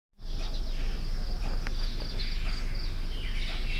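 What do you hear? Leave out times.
Morning outdoor ambience: scattered bird chirps and calls over a steady background hiss, with a steady high insect trill.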